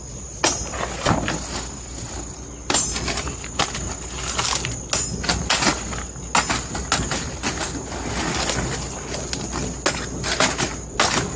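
Dry banana leaves and leaf sheaths crackling and rustling as they are handled and dropped on the ground, with irregular sharp cracks and footsteps on leaf litter. A steady high tone runs behind throughout.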